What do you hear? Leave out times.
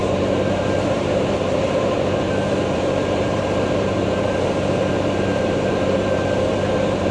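Cirrus single-engine piston aircraft's engine and propeller droning steadily, heard from inside the cabin on the landing approach. A faint thin high tone comes and goes over it.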